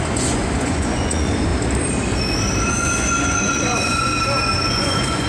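A high metallic squeal of several steady tones, starting about one and a half seconds in and lasting about three seconds, over the low rumble of city traffic.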